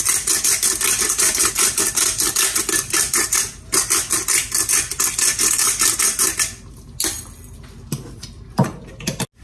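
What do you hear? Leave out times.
Hand-twisted grinder cracking coarse Himalayan salt.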